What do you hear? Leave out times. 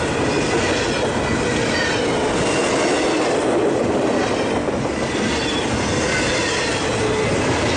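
Double-stack intermodal freight train rolling past close by. The steel wheels give a steady rumble on the rail, with a clatter that repeats at a steady beat as the cars' wheelsets go by.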